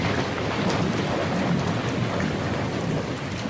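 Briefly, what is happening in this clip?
Heavy rain mixed with hail, a dense steady hiss of hailstones and drops pelting the ground and roofs.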